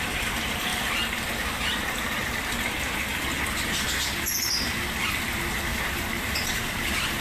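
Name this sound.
birds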